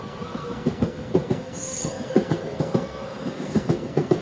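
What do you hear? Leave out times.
Ten-car JR West electric rapid train pulling out of the station and gathering speed past the platform. Its wheels clatter over rail joints and points in quickening clacks, and the traction motors give a slowly rising whine.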